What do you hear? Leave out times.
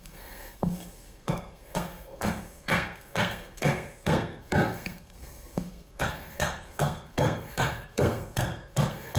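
Hatchet chopping an alder spoon blank held against a wooden chopping block.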